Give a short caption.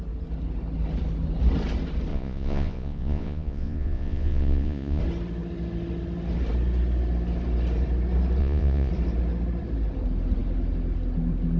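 Alexander Dennis Enviro200 single-deck bus under way, heard from inside: diesel engine running with the hum of its Allison automatic gearbox.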